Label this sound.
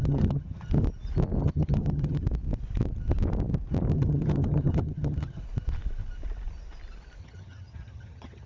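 wind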